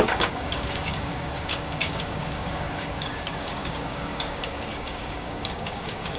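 Lego Technic plastic parts clicking as a part-transfer mechanism is cranked by hand, with one louder clack about a third of half a second in and then sparse light ticks.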